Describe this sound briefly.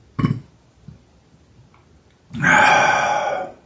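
A man's breathing and burping.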